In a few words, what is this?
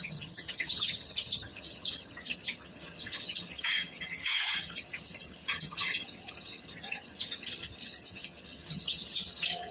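frying oil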